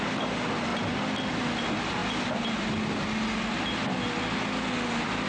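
Backhoe's diesel engine running steadily and loudly while its bucket works the dirt.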